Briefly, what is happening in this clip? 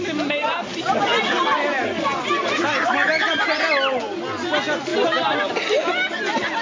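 A group of children's voices chattering and calling out over one another, many at once, so that no single voice stands out.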